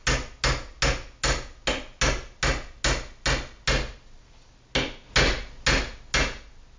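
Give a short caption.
Claw hammer driving nails into a wooden beehive frame.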